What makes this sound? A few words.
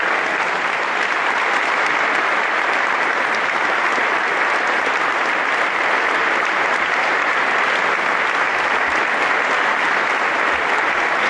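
applause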